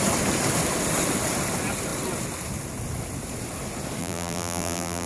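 Sea surf washing among shoreline rocks, with wind on the microphone.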